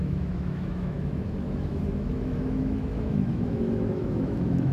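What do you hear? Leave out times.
Road traffic on the street running steadily, with one vehicle passing louder.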